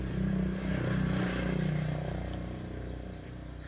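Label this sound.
scooter engine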